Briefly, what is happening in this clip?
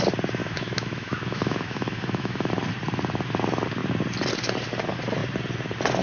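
Calico cat purring very loudly while asleep: a continuous fine, rapid rattle that swells louder and eases off in waves.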